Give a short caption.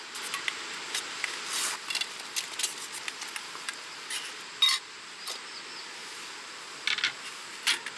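Metal camp cookware on an alcohol stove: pots, lids and utensils clinking and knocking in short strokes over a steady soft hiss.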